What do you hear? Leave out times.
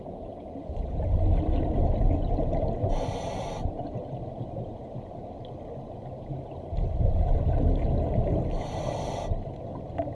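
Underwater breathing through a diver's double-hose scuba regulator.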